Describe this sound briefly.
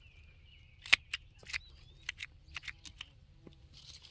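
Pruning shears snipping tomato suckers and leaves: a string of sharp clicks.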